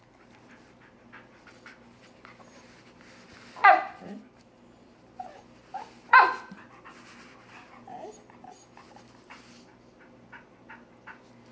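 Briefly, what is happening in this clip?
Siberian husky barking at a hand approaching her.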